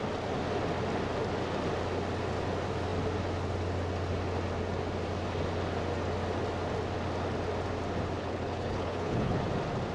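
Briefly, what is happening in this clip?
Torrential rain pouring down, a dense steady hiss that fills everything.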